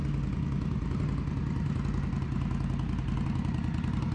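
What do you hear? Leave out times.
2020 Indian Scout's liquid-cooled V-twin idling steadily through a Vance & Hines aftermarket exhaust.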